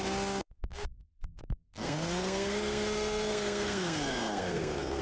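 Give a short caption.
Stihl chainsaw cutting into wood, revving up to full throttle and dropping back to idle again and again as it makes short carving cuts.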